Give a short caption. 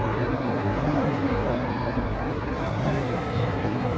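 Steady outdoor rumble and hiss, with no clear single source standing out.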